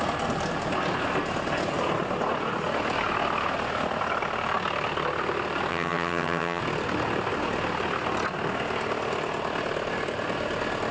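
Drum-type wood chipper running steadily and loudly, chipping logs fed in on its infeed conveyor.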